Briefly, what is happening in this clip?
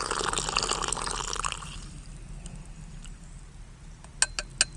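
Coffee poured from a stovetop moka pot into a wooden kuksa cup.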